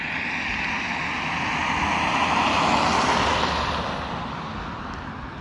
Soundscapes > Urban
auto6 copy
The car driving by was recorded In Tampere, Hervanta. The sound file contains a sound of car driving by. I used an Iphone 14 to record this sound. It can be used for sound processing applications and projects for example.
car, traffic